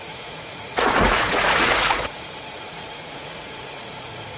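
A sudden thump about a second in, followed by about a second of loud rushing noise that cuts off sharply, over a steady faint hiss.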